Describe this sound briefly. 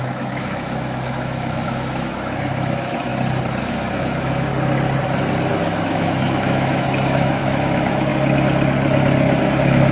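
Piston engine and propeller of a single-engine Cessna running at low taxi power as the plane rolls toward the listener.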